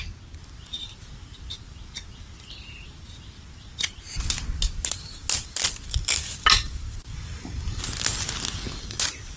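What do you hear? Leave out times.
A small fire of dry twigs crackling.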